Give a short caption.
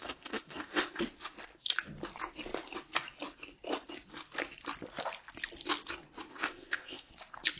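Close-miked eating sounds: wet chewing with crunchy bites and mouth clicks, from a man eating soybean-pulp stew and spicy stir-fried pork.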